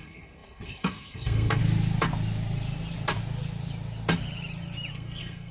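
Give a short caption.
Heavy butcher's cleaver chopping beef on a wooden log chopping block.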